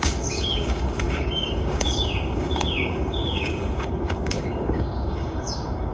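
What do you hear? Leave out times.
Woodland songbirds calling.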